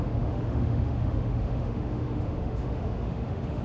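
Steady low background rumble, even throughout with no distinct events.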